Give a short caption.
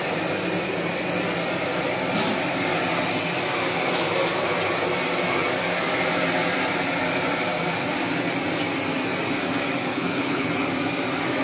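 Gas blowtorch burning with a constant rushing noise, used to singe a carcass.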